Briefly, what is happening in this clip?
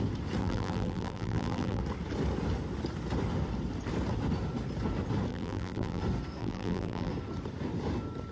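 A long two-storey concrete-frame building collapsing section after section: a continuous crashing of falling concrete slabs and masonry with many impacts.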